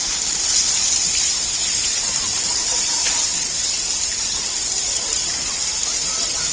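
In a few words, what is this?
running water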